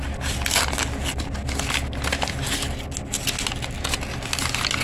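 Foil wrapper of a 1991 Upper Deck baseball card pack crinkling and tearing as it is pulled open by hand, an irregular run of sharp crackles.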